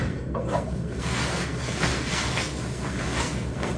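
Wrapping paper rustling and crinkling as it is pulled out of a garment bag, with the bag's material handled too. A continuous rustle full of small crackles.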